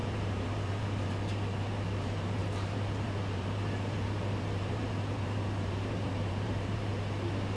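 Room tone: a steady low hum under an even rush of ventilation noise, with no distinct events.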